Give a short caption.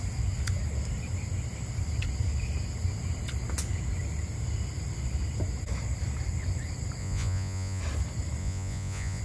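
Night-time chorus of crickets and other insects: a steady, high-pitched trilling that does not let up, over a low steady rumble, with a few faint, scattered clicks.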